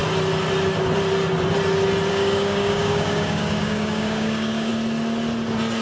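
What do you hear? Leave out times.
Race car's engine heard from inside the cabin under racing load, its note climbing and dropping with throttle and gear changes.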